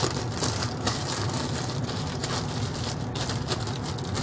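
Clear plastic packaging bag crinkling and rustling as it is handled and opened, an uneven run of small crackles.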